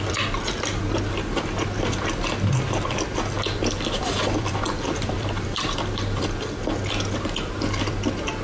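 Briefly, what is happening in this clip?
A person biting and chewing spicy squid.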